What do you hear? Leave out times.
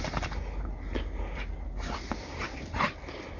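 Boerboel panting close by in short, irregular breaths.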